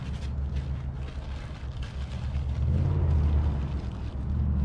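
Vehicle engine idling with a steady low hum, with paper crinkling and crackling near the start as a bee smoker is being lit. A louder low rumble comes in about three seconds in.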